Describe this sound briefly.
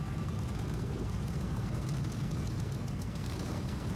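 Steady low rumble of motorcycle engines idling and rolling slowly past, continuous throughout, with people's voices faintly over it.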